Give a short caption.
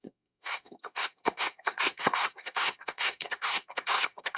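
A carrot being rubbed back and forth over a handheld julienne slicer, each stroke a quick rasping cut as thin strips shear off.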